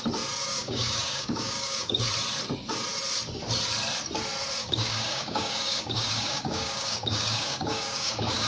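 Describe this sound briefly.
Epson SureColor SC-P600 inkjet printer, converted for direct-to-garment printing, printing: the print-head carriage shuttles back and forth in rapid, even strokes, each with a mechanical whir.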